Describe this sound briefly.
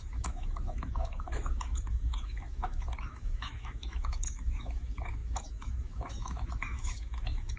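Baby macaque chewing and smacking on peeled lychee flesh: a continuous run of small clicks and smacks, over a steady low hum.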